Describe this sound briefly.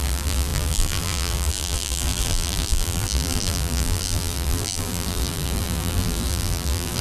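Scattered light rustles and snaps of red deer stepping through dry leaf litter and twigs close by, about half a dozen in all, over a faint steady low hum.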